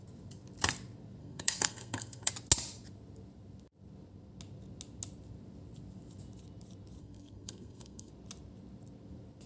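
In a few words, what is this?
laptop cover clips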